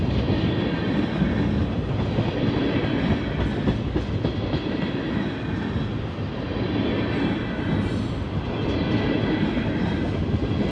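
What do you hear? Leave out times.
Freight cars of a CN freight train rolling past.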